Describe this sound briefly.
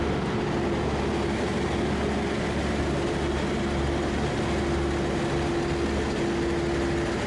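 A heavy engine running steadily at an even speed: a low hum with a steady higher tone over it, unchanged throughout.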